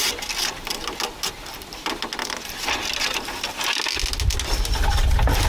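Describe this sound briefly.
Thin bamboo strips clicking, rustling and scraping as they are threaded and pulled through the rim of a woven bamboo basket.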